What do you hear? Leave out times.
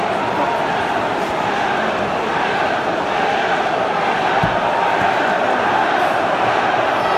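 Large football-stadium crowd reacting to an away-side goal.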